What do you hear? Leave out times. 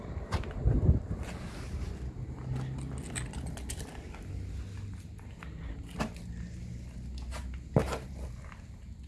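Footsteps crunching and scraping over loose brick rubble and debris.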